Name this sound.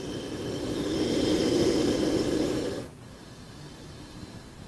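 snake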